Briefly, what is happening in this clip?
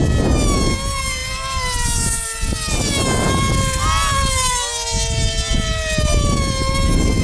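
Several F3D pylon-racing model planes' small two-stroke glow engines screaming at high revs, their pitch sweeping up and down again and again as the planes pass on each lap, two or more at once. Gusts of wind rumble on the microphone underneath.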